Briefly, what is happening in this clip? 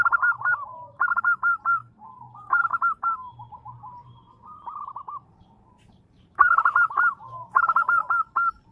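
Zebra dove cooing.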